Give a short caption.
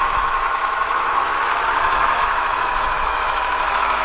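Model railbus with trailer car running along the layout track.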